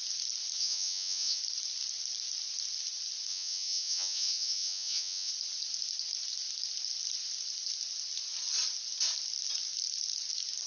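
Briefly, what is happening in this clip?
Onion pakoras (gram-flour batter fritters) deep-frying in hot oil in a wok on a lowered flame.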